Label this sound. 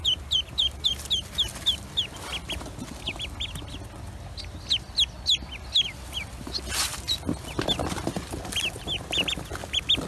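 duckling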